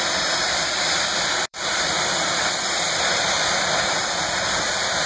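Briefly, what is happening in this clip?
Jet dragster engines running at the starting line: a loud, steady rush with a high whine on top.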